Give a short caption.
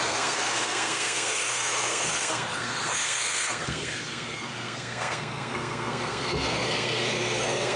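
Vintage Toshiba VC-8300 vacuum cleaner running, a steady loud rush of motor and airflow.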